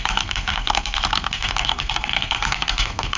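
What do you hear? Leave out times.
Fast, continuous typing on a stacked acrylic Alice-layout mechanical keyboard with lubed FEI Matcha switches and GMK doubleshot ABS keycaps: a dense stream of keystroke clacks.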